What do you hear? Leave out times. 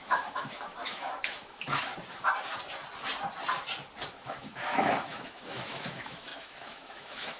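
An adult dog and a puppy play-fighting.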